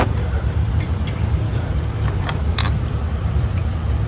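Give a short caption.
Indoor restaurant noise.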